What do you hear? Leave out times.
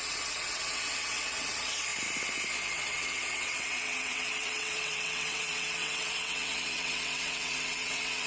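Handheld electric polisher with a wool buffing pad running steadily against a plastic headlight lens, buffing out oxidation; an even motor whine that holds the same pitch throughout.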